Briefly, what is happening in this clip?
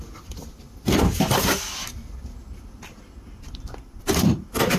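Paper and cardboard rustling as a cardboard box is unpacked and its manual and packing sheet are handled, with soft knocks and scrapes.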